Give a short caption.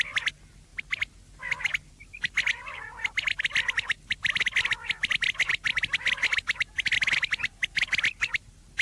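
Loud game-bird calls in rapid, unbroken succession: a call recording played to lure birds in by day.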